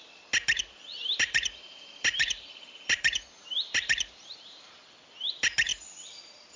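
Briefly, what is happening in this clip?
Songbirds singing and chirping, with many short high chirps and quick falling notes repeating throughout.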